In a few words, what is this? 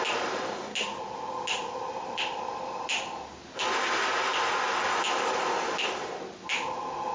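breathing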